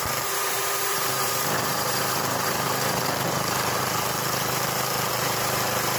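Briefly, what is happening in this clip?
A few clicks and knocks as a wooden block is fitted in a drill chuck.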